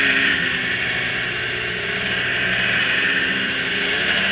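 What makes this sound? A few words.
snowmobile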